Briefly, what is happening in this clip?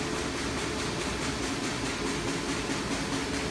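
Heidelberg V-30 web offset press running, feeding its paper web into an Oxy dry sheeter: a loud, even machine noise with a steady hum underneath.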